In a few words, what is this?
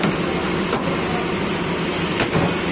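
meat cleaver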